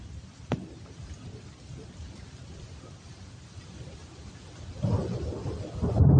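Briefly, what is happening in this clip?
Thunder.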